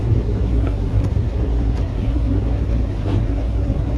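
Steady low machinery hum and rumble with a faint constant tone, and a few light clicks.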